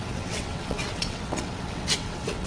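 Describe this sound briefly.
Irregular sharp taps and clicks of a knife against a cutting board while small gizzard shad are cleaned and cut, over a steady low hum.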